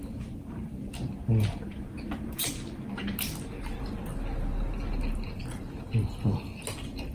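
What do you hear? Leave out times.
Close-up wet chewing and lip-smacking of a man eating shrimp and creamy spaghetti, with many sharp wet mouth clicks scattered through.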